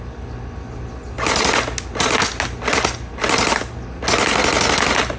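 Splatterball SRB 400 gel blaster firing on rapid fire: five quick bursts of shots in a fast rattle, starting about a second in, the last burst the longest.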